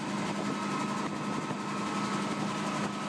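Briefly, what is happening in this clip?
Helicopter in flight heard from inside the cabin: engine and rotor running steadily, with a constant high whine over a low hum.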